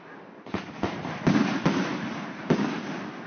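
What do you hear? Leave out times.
Aerial fireworks shells bursting in quick succession.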